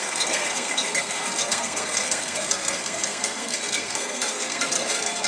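A stadium crowd ringing many handheld cowbells, a dense, continuous clanging with no pause, with crowd shouts underneath.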